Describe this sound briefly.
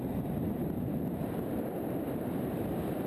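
Paramotor trike's engine and rear propeller running steadily in flight, mixed with heavy wind rush on the microphone.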